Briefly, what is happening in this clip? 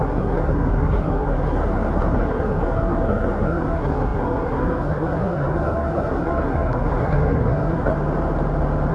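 Backhoe loader's diesel engine running steadily as it works.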